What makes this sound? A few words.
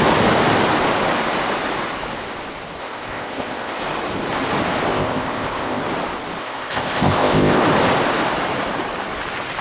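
sea waves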